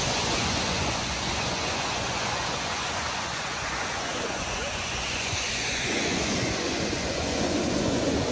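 Heavy surf breaking and washing up a sandy beach, a steady rushing wash of waves. Wind buffets the microphone, with a deeper rumble in the second half.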